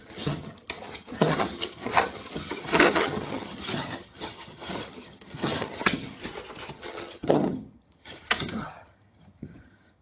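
Expanded polystyrene packing pieces and a steel drill press column being handled: a string of irregular rubbing, scraping and knocking. The loudest knocks come about one and a half seconds in and again about seven and a half seconds in.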